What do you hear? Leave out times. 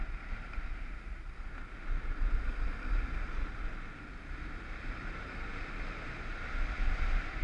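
Wind buffeting the camera's microphone during a fast ski descent, with the steady hiss of skis sliding over packed, groomed snow.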